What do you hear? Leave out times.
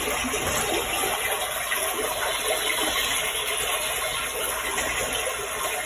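Steady running water, an even rushing noise with no change.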